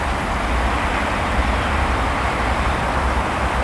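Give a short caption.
Steady outdoor background rumble and hiss.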